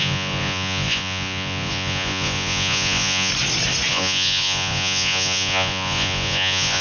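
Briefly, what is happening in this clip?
Rubber air-intake hose and plastic air filter housing of an Isuzu D-Max being handled and pushed back together: stretches of rubbing and scraping, with sharp clicks and knocks scattered through.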